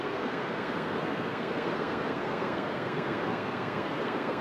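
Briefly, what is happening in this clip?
Small waves breaking and washing across a wide, shallow sandy beach.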